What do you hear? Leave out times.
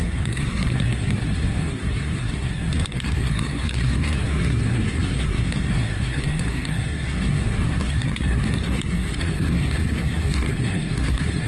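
A 2001 Kawasaki ZX-6R under way at a steady pace, recorded on the bike: a constant low rush of wind buffeting and road noise with the inline-four engine running underneath, no revving up or down.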